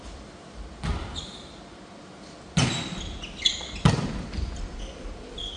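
A volleyball being hit back and forth in a rally: sharp smacks of hands on the ball, the loudest about two and a half and three and a half seconds in, echoing through a large gym. Short squeaks of court shoes on the wooden floor come between the hits.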